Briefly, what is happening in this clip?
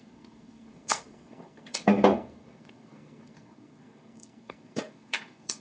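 A few sharp clicks and knocks at the table.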